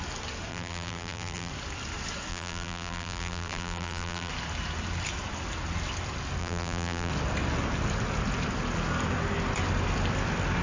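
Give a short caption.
Pork belly frying in oil in a wok.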